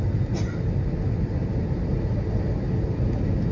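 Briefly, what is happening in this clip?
Steady low rumble of a twin-engine jet airliner's turbofans and airflow heard inside the passenger cabin during the approach to land. A few faint brief clicks come through it.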